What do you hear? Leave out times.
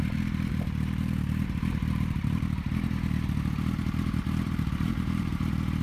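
Suzuki Hayabusa's inline-four idling through a cheap eBay replica Akrapovic shorty slip-on exhaust with its baffle removed.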